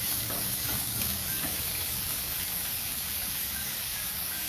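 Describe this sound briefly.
Chopped onion, green chilli, ginger and garlic sizzling in oil in a nonstick pan, with a plastic spatula scraping and stirring against the pan.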